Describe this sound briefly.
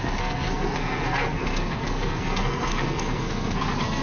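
Diesel engine of a three-wheel static road roller running steadily as the roller drives over fresh gravel and bitumen, a constant low engine sound.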